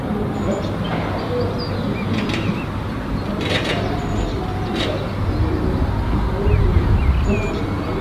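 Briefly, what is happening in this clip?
Outdoor urban ambience.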